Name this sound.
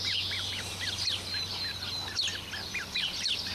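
grebe chick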